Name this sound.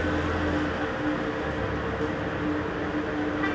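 traffic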